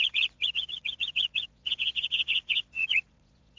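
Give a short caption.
Songbird chirping and trilling in rapid runs of short, high notes, with brief pauses between runs, over a faint steady low hum.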